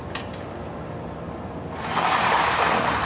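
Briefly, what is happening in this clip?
Steel pull sled loaded with a weight plate scraping across concrete as it is dragged by rope.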